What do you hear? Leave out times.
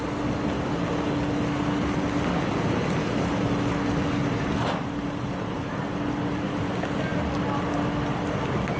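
Heavy rain pouring onto pavement in high wind, over the steady low hum of vehicle engines running.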